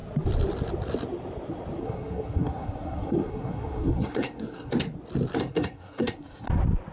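Pneumatic nail gun fastening plywood cabinet panels: about five sharp shots in quick succession, with a hiss of compressed air before and between them. A dull thump follows just after the shots.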